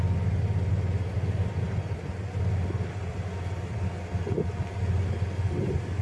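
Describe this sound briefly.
A 2001 Dodge Ram 1500's 3.9-litre V6 petrol engine idling with a steady low hum.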